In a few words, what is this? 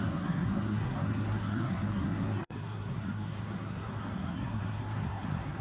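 diesel truck engine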